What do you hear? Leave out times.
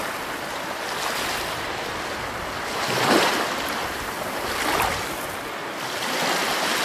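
Ocean surf.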